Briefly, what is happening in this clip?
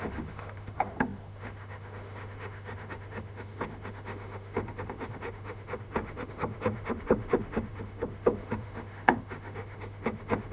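Wood chisel pushed by hand, paring and scraping out a notch in a wooden stringer: a steady run of short scrapes and small clicks as shavings come away.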